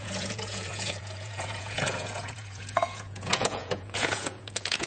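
Water poured from a jug into an espresso machine's water tank, a steady splashing stream for about the first two seconds. Then a run of sharp crinkles and clicks as a resealable coffee bean bag is handled.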